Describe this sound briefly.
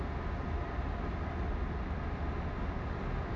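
Street traffic noise.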